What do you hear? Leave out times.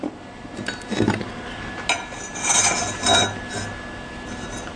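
Scattered metallic clinks and knocks of steel tubing and bender parts being handled.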